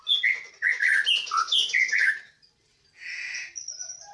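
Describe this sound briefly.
Caged white-rumped shama (murai batu) singing loud, varied phrases with pauses between them. It opens with a long held whistle.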